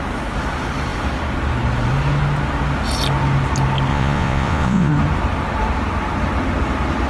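A woman's closed-mouth "mmm" hum while chewing a mouthful of hot food. It starts about one and a half seconds in, holds low and steady for about three seconds, then briefly rises and falls in pitch. A low steady rumble runs underneath.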